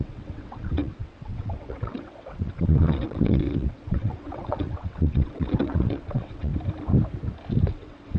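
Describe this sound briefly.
Paddling a canoe: repeated paddle strokes splashing in the water.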